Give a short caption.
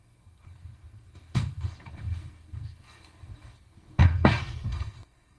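A heavy wooden board knocking on a wooden workbench as it is lifted, turned and stood back on edge.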